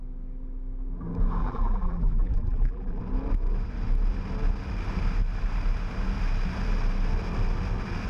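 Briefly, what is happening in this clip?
A car's engine idling.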